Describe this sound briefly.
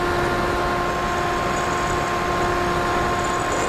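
Model plane's motor and propeller whining in flight, heard from the onboard camera.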